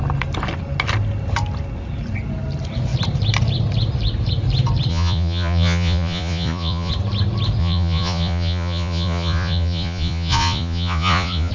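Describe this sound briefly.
Metal ladle scooping and clinking in an aluminium bowl of iced dessert, with scattered sharp clicks of metal and ice.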